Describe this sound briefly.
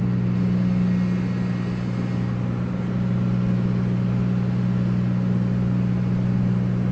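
A large engine running steadily, a low, even hum that does not change pace.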